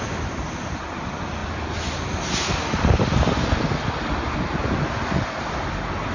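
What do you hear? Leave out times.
Street traffic: a diesel box truck and city buses driving past with engines running.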